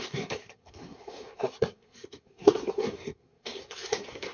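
Rustling and handling noises of cosmetic packaging being picked up and unwrapped, in irregular bursts with a sharper clatter about two and a half seconds in.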